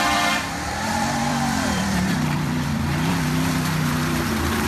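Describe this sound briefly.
2017 Ram Power Wagon's 6.4-litre HEMI V8 revving up and down repeatedly as the truck churns through deep mud.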